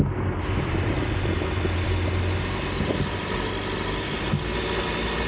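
Ford Transit 4x4 van driving on a snow-covered road: a steady low engine rumble under an even hiss of tyres on packed snow.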